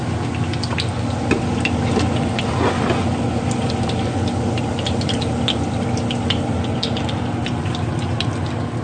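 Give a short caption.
Tuna cakes sizzling in shallow frying oil in a pan: a steady sizzle with many small scattered pops and crackles of spitting grease, over a steady low hum.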